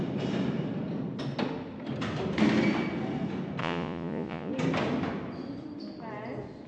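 Barred steel prison cell door opened by a lever-and-clutch control mechanism: a series of heavy metal clanks and thuds as the door slides open, the loudest about two and a half seconds in, over the talk of people nearby.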